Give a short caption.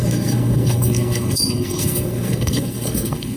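Scratchy rubbing of a phone's microphone against a cotton shirt while the phone is handled, over a low steady hum.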